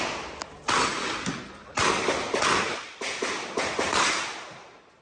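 A string of revolver shots: three loud shots in the first three seconds, then a few fainter cracks ending about four seconds in, each echoing off the range walls before dying away.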